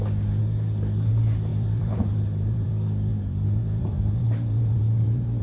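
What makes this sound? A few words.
motor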